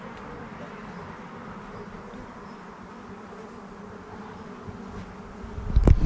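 Honeybees buzzing around the bee yard: a steady, even drone with no break.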